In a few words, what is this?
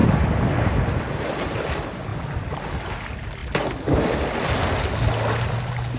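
water splashing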